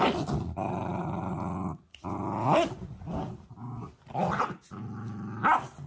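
Small dog play-growling continuously while biting and shaking a plush toy, with four short, louder snarls breaking through and a brief pause about one and a half seconds in.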